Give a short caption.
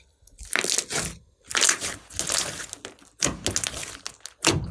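Hands pressing, squeezing and stretching a large mound of glossy slime mixed with small beads, giving runs of sticky popping and crackling clicks.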